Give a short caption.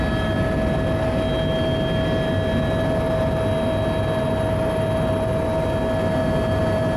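Helicopter in flight heard from inside the cabin: a loud, steady low beat from the rotor, with several high, steady whine tones from the turbine engine over it.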